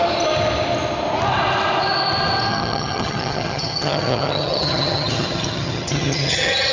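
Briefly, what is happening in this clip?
Basketball game sounds in a large, echoing indoor hall: the ball bouncing on the court among voices on and around the court.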